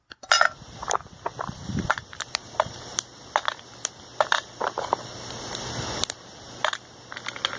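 Paraffin wax candles being snapped into pieces by hand and dropped into a small metal pot: a run of sharp, irregular snaps and clicks.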